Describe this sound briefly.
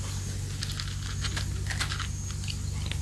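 Two cats crunching dry kibble: a quick, irregular run of small crunches over a low steady rumble.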